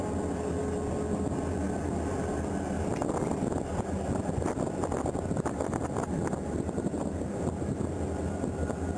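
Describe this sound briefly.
Diesel locomotives rumbling alongside, mixed with wind and road noise from a moving car.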